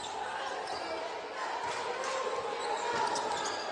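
A basketball being dribbled on a hardwood court over the steady crowd noise of an arena.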